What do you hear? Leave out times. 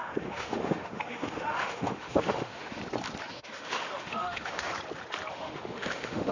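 Speedboat moving across open, choppy sea: a steady rush of wind and water, with snatches of unclear voices.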